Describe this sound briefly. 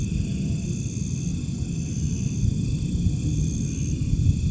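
Night insects calling.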